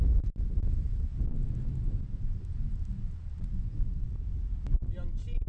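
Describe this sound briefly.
Wind rumbling on the microphone, cut through by sharp knocks of a basketball bouncing on asphalt.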